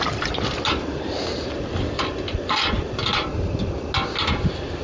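Footsteps and movement through dry grass: scattered short rustles and light knocks, about six over a few seconds, with a low steady background.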